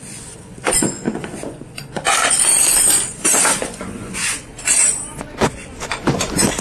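Steel tools clinking and rattling against a scooter's front brake caliper and its bolts as an L-shaped socket wrench is worked on them. There are several sharp separate clinks, and a longer rattle about two seconds in.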